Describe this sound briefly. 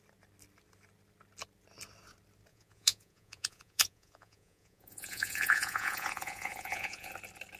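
Close-miked eating: soft chewing with scattered short mouth clicks and smacks.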